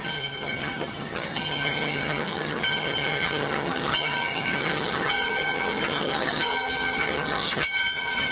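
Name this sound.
steam locomotive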